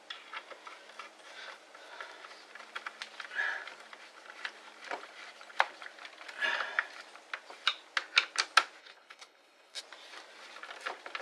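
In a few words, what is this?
drill parts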